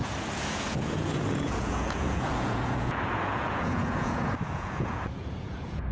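City street ambience and traffic noise, a steady hiss of passing vehicles that changes abruptly every second or two as one short street recording gives way to the next.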